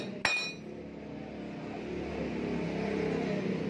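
Two sharp metal clanks near the start, then the electric motor of a belt-driven compressor-cutting machine starting up and humming steadily, growing louder over the next few seconds.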